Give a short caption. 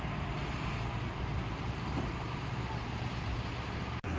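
Hyundai Trago dump truck's diesel engine running with a steady low rumble while the tipper bed is raised to unload sand.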